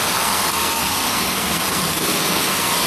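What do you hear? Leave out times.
Steady rain falling.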